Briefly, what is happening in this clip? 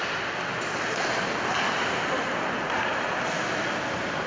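Ice hockey play in a rink: skates scraping the ice and sticks hitting the puck.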